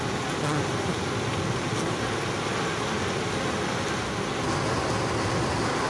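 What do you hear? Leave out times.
Steady buzzing of a honey bee colony crowding and flying about the entrance to its nest in a tree hollow, many bees close to the microphone.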